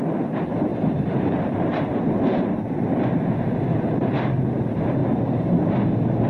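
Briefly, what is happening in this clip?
Explosive eruption of Hekla volcano in 1947, heard on an old film soundtrack.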